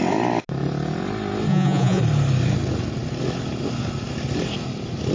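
Motorcycle engines revving as riders hold wheelies on a practice pad, the engine note falling and rising with the throttle, with a brief cut in the sound about half a second in.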